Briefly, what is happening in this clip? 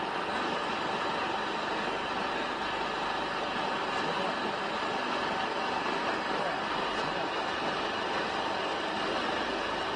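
Small flat-die animal feed pellet mill running under load, its electric motor and gearbox turning the die and rollers as feed is pressed into pellets. It is a loud, steady, even mechanical running with a mix of humming tones.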